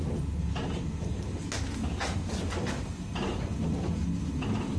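A few light knocks and clicks of kitchen utensils and containers being handled, irregularly spaced, over a low steady hum.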